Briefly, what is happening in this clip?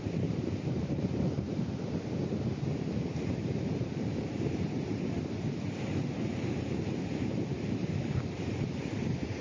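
Wind buffeting the microphone in a steady, rumbling gusty roar, with a shallow river running over stones as a fainter hiss beneath it.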